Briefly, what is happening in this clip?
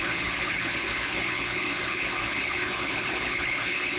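Electric blender motor running steadily at full speed, grinding the ingredients for the birria sauce.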